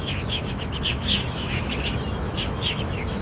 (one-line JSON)
{"title": "Sec., Huanhe W. Rd., Zhonghe Dist. - In Riverside Park", "date": "2012-01-19 14:16:00", "description": "In Riverside Park, Bird calls, Play basketball, Traffic Sound\nRode NT4+Zoom H4n", "latitude": "25.01", "longitude": "121.49", "altitude": "1", "timezone": "Asia/Taipei"}